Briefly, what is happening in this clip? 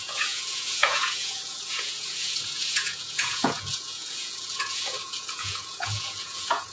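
Spatula scraping and knocking against a non-stick kadai as stir-fried noodles are tossed, over a steady sizzle of frying.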